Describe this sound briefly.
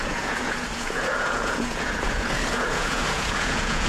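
Electric mountain bike rolling along a dirt trail covered in dry leaves: steady tyre noise through the leaves mixed with wind noise, with a few sharp clicks and rattles from the bike.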